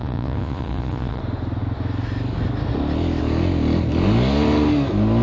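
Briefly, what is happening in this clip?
Suzuki ATV engine running under the rider.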